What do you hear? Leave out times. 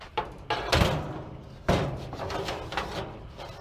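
Metal bed-frame rails being loaded into a pickup truck bed full of scrap: a few loud metal clanks.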